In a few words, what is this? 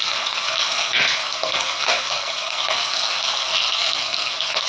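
frying onions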